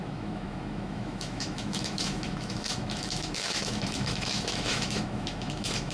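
Handling noise as beaded jewellery is moved about: a run of rustles and light clicks starting about a second in, loudest about three and a half seconds in, over a steady low hum.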